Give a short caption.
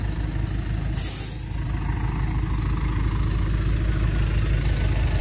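A vehicle's engine running steadily.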